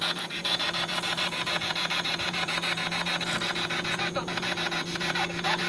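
Spirit box radio scanner sweeping through stations: rapid, evenly chopped static over a steady low hum, a strange noise.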